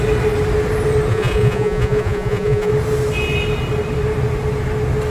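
Taipei Metro Circular Line train approaching on the elevated track: a steady hum over a low rumble, with two short high-pitched squeaks about one and three seconds in.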